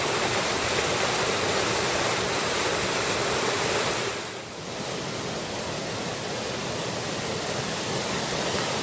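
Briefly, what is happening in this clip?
Flood-swollen creek in spate after heavy rain, its muddy whitewater rushing over rocky rapids in a loud, steady rush.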